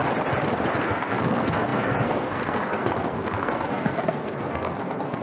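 Gauge 1 live-steam model locomotive running along its track, heard close up from on board: a steady, dense noise, a little quieter near the end.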